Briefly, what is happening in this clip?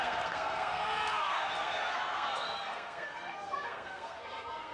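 Football crowd noise: many indistinct voices shouting and calling over one another during play, with no single clear speaker.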